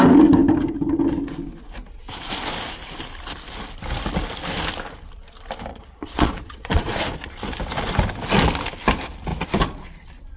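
A hollow knock with a short low ring as a large plastic jar is bumped and set down, followed by rustling and crinkling of plastic bags and cardboard as things are rummaged out of a box, with several small clunks and clicks from a power adapter and circuit board being handled.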